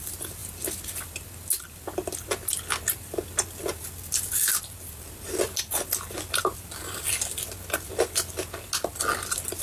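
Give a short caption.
Close-up chewing of braised beef bone marrow: irregular small mouth clicks and smacks.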